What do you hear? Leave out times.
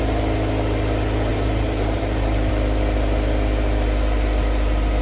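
2014 Subaru Forester XT's turbocharged 2.0-litre flat-four running steadily at idle through a new aftermarket exhaust: full system from the downpipe, centre resonator and valved muffler.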